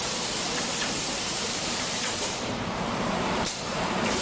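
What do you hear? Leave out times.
Steady hiss of compressed-air spray guns atomising paint on an automatic spray-painting machine.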